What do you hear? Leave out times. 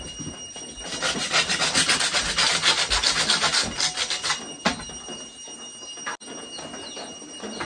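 Hand saw cutting through a piece of wood in two bouts of quick back-and-forth strokes.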